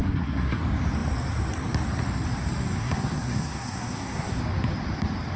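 A few separate sharp knocks of a basketball on a hard court, the loudest about five seconds in, over a steady low rumble.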